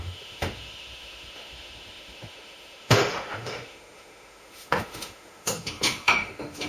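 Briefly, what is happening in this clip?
Heavy steel parts clanking and knocking as they are handled and set down on the steel bed of a hydraulic shop press.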